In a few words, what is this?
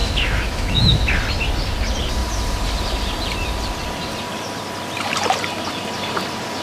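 birds and water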